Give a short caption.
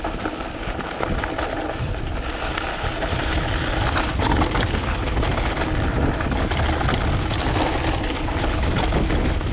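Canyon Spectral AL 6.0 full-suspension mountain bike descending a dusty, rocky singletrack: tyres crunching over loose stones, with chain and frame rattling and many small knocks. Wind buffets the chest-mounted camera's microphone throughout.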